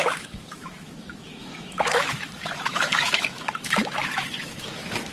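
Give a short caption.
Shallow muddy water sloshing and splashing as a person wades and works their hands through it, feeling in the mud for lokan clams by hand. A few separate splashes.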